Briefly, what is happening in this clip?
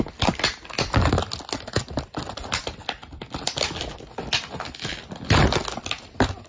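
Plastic blister tray and cardboard box of an action figure being handled and pulled at, with irregular crinkling, scraping and knocks.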